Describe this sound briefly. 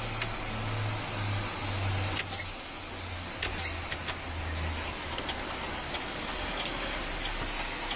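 Mercedes-Benz Axor 1840 truck's six-cylinder diesel engine running while driving, heard from inside the cab, its low note shifting as the speed changes.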